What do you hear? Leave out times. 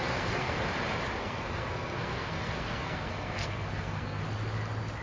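Wind noise and a steady low engine hum.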